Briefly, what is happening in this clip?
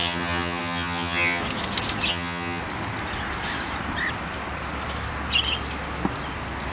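Aviary birds flapping their wings in several short bursts amid scattered clicks and rustles.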